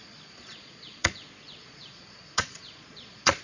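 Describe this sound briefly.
Machete chopping into a bamboo pole.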